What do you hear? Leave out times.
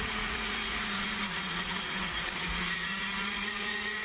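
Tony Kart KZ125 shifter kart's 125cc two-stroke engine at racing speed, heard on board, its note climbing and dropping back again and again through a lap of corners and straights.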